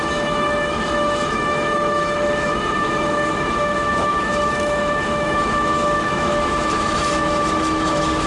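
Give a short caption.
A DB class 185 electric locomotive hauling a freight train away after a stop, with a steady electric whine of several held tones from the locomotive that fades as it moves off. Freight wagon wheels click and clatter over the rail joints as the wagons roll past.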